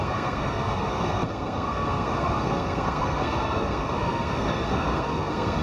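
Steady wash of water noise in an indoor water-park pool, from running and splashing water, with faint voices of other swimmers mixed in.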